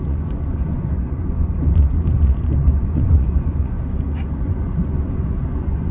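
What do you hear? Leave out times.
In-cabin drone of a Kia Carens with its 1.5-litre naturally aspirated engine, cruising in sixth gear at about 2000 rpm and 77 km/h: a steady low rumble of tyres, road and engine.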